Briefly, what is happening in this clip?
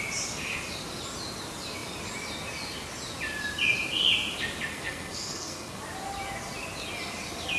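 Black paradise flycatcher singing.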